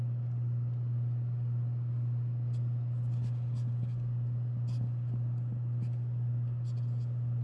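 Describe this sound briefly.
Steady low electric hum from a small motorized display turntable. Faint, scattered light clicks and scrapes sound over it.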